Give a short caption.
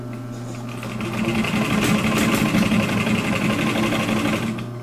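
Industrial sewing machine stitching through layered nylon seatbelt webbing. The machine hums steadily.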